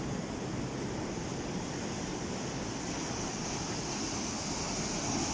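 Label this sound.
ocean waves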